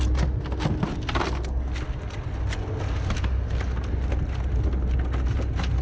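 Irregular clattering knocks of lobsters being handled and sorted into bins, over the steady low rumble of the fishing boat's engine.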